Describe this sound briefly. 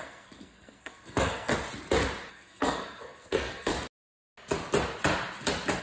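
Gloved punches smacking into thick hand-held strike pads: a fast, irregular run of sharp hits, often two or three in quick succession.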